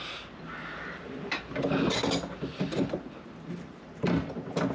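Pliers gripping and turning the plastic nut of a tank fitting on a hollow plastic waste water tank: a light rubbing, then irregular clicks and hollow plastic knocks, the loudest about four seconds in.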